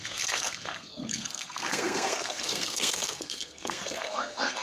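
Pond water sloshing, splashing and dripping as a cast net is hauled up out of the water by hand, with one brief louder burst about halfway through.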